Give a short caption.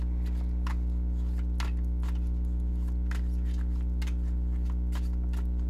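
Steady low hum, with light clicks and taps scattered irregularly over it.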